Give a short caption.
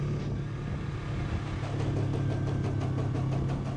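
Motorcycle engine running while riding, its revs drifting up and down through the ride.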